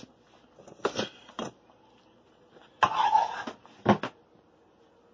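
A metal spoon scraping and knocking in a skillet of tomato meat sauce as the sauce is spooned out. It comes as a few short scrapes, with the longest a bit past the middle.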